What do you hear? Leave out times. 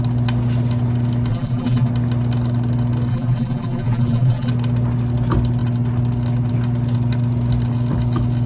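A steady low mechanical hum, like a motor running, with faint scattered ticks over it.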